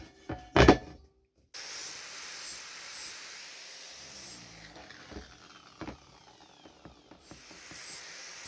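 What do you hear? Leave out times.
An angle grinder with an abrasive disc runs with a steady high whine and grinding hiss against a cast-metal umbrella-stand base.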